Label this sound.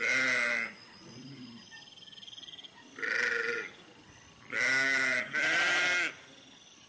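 sheep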